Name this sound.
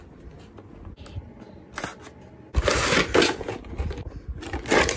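plastic packaging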